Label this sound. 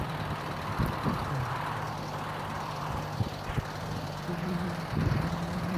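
truck engine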